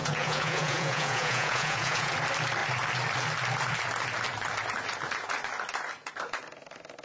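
Audience applauding at the end of a short speech, a dense wash of clapping that dies away about five and a half seconds in.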